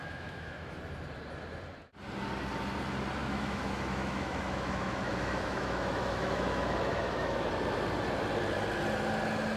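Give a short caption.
Diesel tractor engines running steadily.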